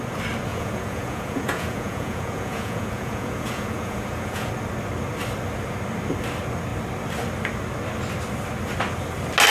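A round metal pastry cutter pressed into dough on a wooden counter, giving a few faint soft taps. Near the end it lands with one loud metallic clatter as it is set down on the counter.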